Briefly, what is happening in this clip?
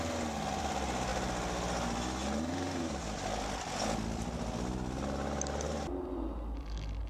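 A Volkswagen Baja Bug's air-cooled flat-four engine running hard off-road, its revs rising and falling again and again.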